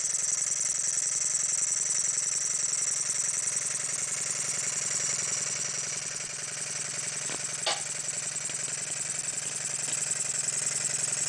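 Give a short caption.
Stuart 10V single-cylinder model steam engine running fast on compressed air, a steady high-pitched whir with the rattle of its moving parts, its pitch wavering slightly.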